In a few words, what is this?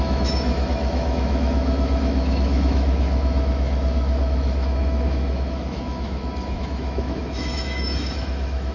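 freight train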